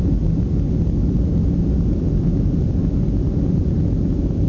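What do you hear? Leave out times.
Jet airliner cabin noise during the climb after takeoff: a steady low rumble of engines and airflow heard from inside the cabin.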